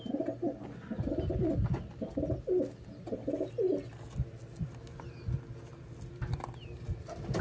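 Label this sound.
pigeon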